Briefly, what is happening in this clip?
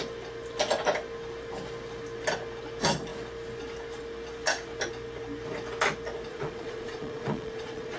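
A chisel being struck by hand, chopping a mortise in a hardwood workpiece.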